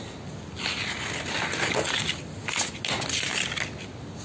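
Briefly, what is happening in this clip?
A folded strip of stiff printed paper being pulled open and handled.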